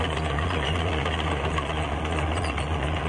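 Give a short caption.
Heavy diesel engine of earthmoving machinery running steadily.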